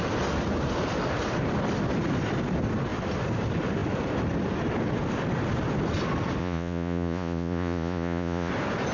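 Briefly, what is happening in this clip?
Empty railroad tank cars of a unit ethanol train rolling steadily past: a continuous rumble of steel wheels on rail, with the clickety-clack of trucks passing over the track.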